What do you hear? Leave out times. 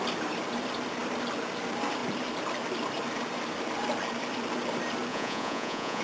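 Steady rush and trickle of circulating water in a saltwater reef aquarium.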